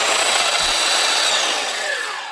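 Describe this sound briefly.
Festool DF 700 EQ domino joiner switched on with a click, its motor spinning up to a steady high whine as it plunges a mortise into the timber brace.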